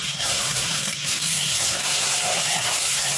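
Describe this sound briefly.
Hand scraper scratching at the steel floor pan.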